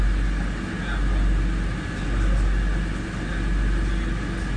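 Madrid Metro Line 5 train running through a tunnel, heard from inside the car: a steady low rumble of wheels and running gear that swells and eases.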